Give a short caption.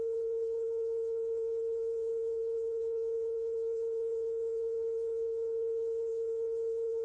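TV station's steady test tone that accompanies the color bars after sign-off.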